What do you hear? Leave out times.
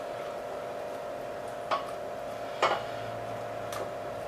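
Wooden spoon stirring apples in a stainless steel saucepan, knocking against the pan now and then in short single taps.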